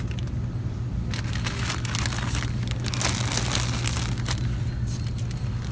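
Plastic-wrapped crepe streamer packs crinkling in irregular bursts as they are handled on their pegboard hooks, starting about a second in and dying away near the end, over a steady low hum.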